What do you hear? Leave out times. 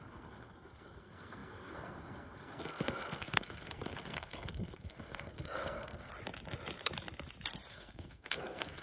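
Dry birch bark and kindling crackling, snapping and tearing.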